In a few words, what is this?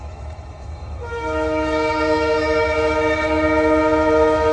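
train horn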